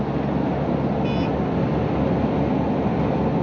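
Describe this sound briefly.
Steady road and engine noise heard from inside a car's cabin cruising at highway speed, with a few faint clicks.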